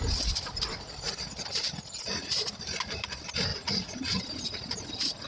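Hedge branches and bramble stems being cut and pulled out by hand: rustling leaves and twigs snapping and crackling at uneven intervals.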